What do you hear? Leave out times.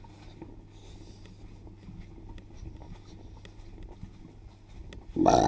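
Plastic bucket carried by its handle, giving a low handling rumble and faint rustles inside the bucket.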